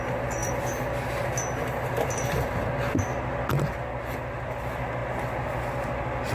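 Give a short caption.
Scattered knocks and light clinks of things being handled and moved close by, over a steady hum.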